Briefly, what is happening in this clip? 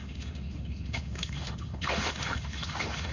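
Hands digging and scooping through wet mud and water in a small puddle hole.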